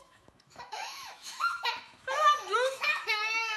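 A girl laughing hard in several bursts after a quiet first second, her voice wavering near the end.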